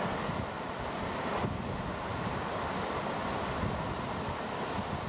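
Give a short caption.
Steady rushing of whitewater: Takakkaw Falls and fast glacial meltwater rivers tumbling over rocks, with wind on the microphone. The level shifts a few times as the shots change.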